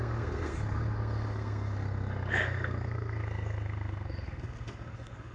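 Motorcycle engine running steadily while riding, with road and wind noise; the level eases off a little near the end. A brief high squeak sounds about two and a half seconds in.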